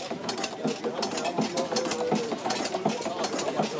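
Kappel single-cylinder stationary gas engine running steadily, its valve gear clattering in a rapid even clicking over a regular low knock that comes about every three-quarters of a second.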